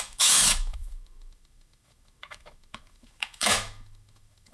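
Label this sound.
impact driver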